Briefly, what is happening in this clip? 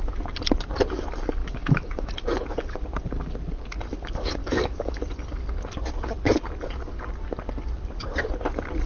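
Close-miked eating: a person biting and chewing food.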